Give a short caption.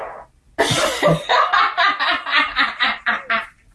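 A person laughing in two long bouts of quick, evenly repeated pulses, with a few short separate sounds between the bouts.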